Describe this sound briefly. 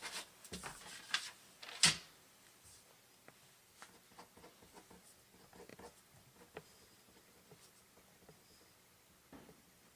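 Ballpoint pen writing on paper on a tabletop.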